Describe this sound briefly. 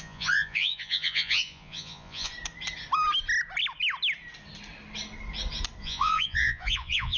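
A fighting white-rumped shama (murai batu) calling hard: fast crackling clicks (kretekan) mixed with sharp, loud whistled bursts (tembakan) and quick rising and falling sweeps, typical of a shama in an aggressive, worked-up state. Some low thuds sound under the calls now and then.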